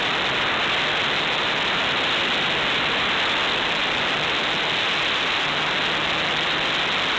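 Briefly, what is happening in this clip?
Loud, even hiss on the onboard camera of a radio-controlled model airplane in flight.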